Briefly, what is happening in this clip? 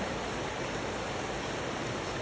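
Steady rain over tropical rainforest mixed with the rush of a river, an even hiss with no breaks.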